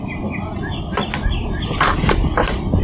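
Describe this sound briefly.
Metallic clicks and clacks of a CMMG Anvil 458 SOCOM rifle being handled.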